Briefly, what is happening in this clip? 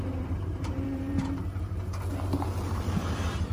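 Stripped-down Ford Bronco's engine running low and steady under light load as the rig crawls over rocks.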